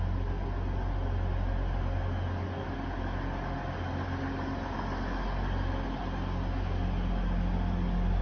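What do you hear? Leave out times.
EMR Intercity Class 222 Meridian diesel multiple unit at a platform.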